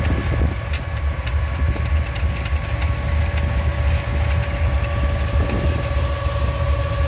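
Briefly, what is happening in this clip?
Buick 455 V8 idling, with a steady high-pitched whine over it from its three-day-new 140-amp one-wire alternator, a noise the owner likens to chickens.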